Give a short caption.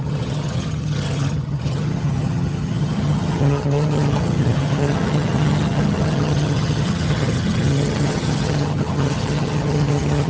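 Several demolition derby cars' engines running hard and revving at once, their pitches rising and falling as the cars push and ram each other.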